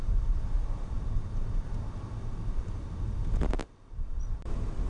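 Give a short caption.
Steady low road and engine rumble of a car, heard from inside the cabin while driving.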